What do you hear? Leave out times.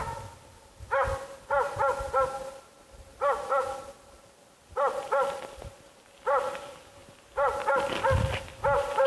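Jämthund (Swedish elkhound) bay barking.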